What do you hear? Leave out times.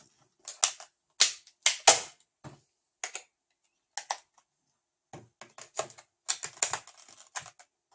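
Plastic case of a laptop battery pack being pried apart along its seam with a hawkbill knife blade: irregular sharp clicks and cracks as the plastic seam gives, in quick clusters with short pauses between.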